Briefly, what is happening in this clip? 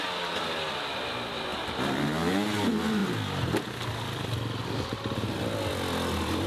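Off-road motorcycle engines revving hard in repeated bursts, the pitch rising and falling with each blip of the throttle, as the bikes are forced through deep mud and up a log obstacle.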